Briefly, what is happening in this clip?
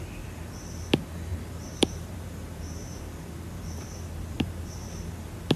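Stylus tapping and clicking on a tablet's glass screen while writing: a dozen or so sharp, irregular taps.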